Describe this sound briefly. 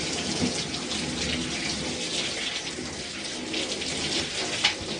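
Handheld shower head spraying water onto hair over a bathtub: a steady hiss of running water.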